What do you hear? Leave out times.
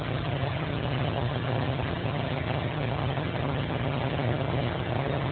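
Aquarium equipment running: a steady low hum with an even hiss over it.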